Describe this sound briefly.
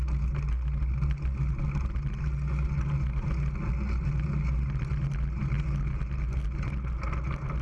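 Mountain bike riding over a dirt trail, heard through a camera mounted on the bike: a loud, steady rumble of wind and tyre vibration on the microphone.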